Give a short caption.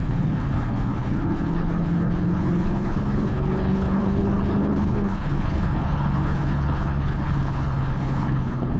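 2012 Dodge Challenger R/T's 5.7-litre Hemi V8 running under way.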